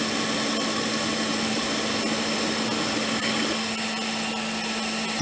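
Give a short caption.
Electric blower on a small wood gasifier running with a steady motor hum, drawing air through the unit, with a few faint clicks along the way.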